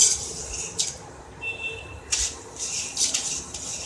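Mustard seeds sizzling and crackling as they are dropped into hot oil in a pan, in irregular hissing bursts with small pops.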